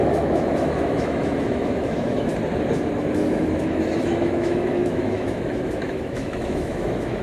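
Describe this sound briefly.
Busy road traffic.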